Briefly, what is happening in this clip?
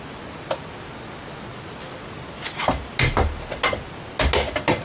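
A cat handling a small toy basketball and a miniature hoop on a cat tree.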